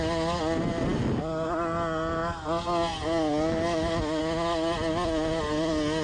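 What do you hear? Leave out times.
Tomos automatic moped's small two-stroke engine under load, its note rising and falling with the throttle and dropping off briefly a few times. It is running on the wrong carburettor jet, which the owner says is why it doesn't run very well.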